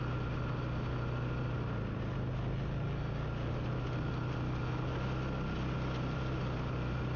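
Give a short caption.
Four-wheeler (ATV) engine running steadily as it rides along a woodland trail, a low drone whose pitch shifts only slightly.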